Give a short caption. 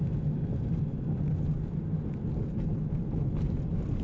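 Steady engine and road noise from inside the cabin of a moving vehicle, a constant low hum.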